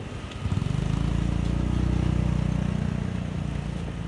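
Small motorbike engine running close by, swelling about a second in and then fading, over steady street traffic noise; the sound cuts off abruptly near the end.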